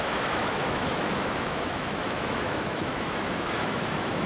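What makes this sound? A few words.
ocean waves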